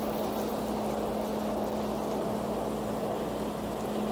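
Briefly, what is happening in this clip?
Motorboat engine running with a steady hum over the sound of water around a kayak.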